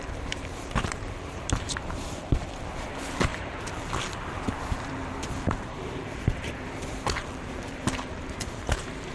Soundscapes > Nature
passi montagna (mountain climbing steps)
cellphone recording of trekking steps on mountain path